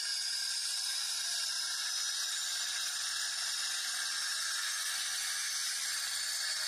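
A steady high-pitched hiss that holds at an even level, with no clear strokes or rhythm.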